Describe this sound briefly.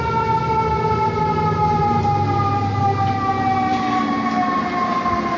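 Fire engine siren wailing in one slow cycle.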